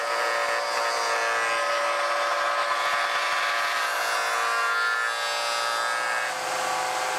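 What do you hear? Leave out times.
Spindle moulder running at speed while oak stock is fed past its cutter, a loud steady machine whine.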